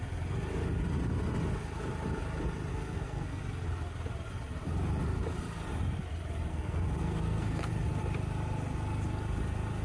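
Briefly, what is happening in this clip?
Small motorcycle engine running as it rides along, its note rising and falling with the throttle several times.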